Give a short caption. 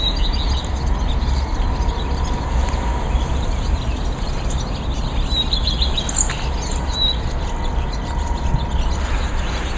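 Outdoor ambience by open water.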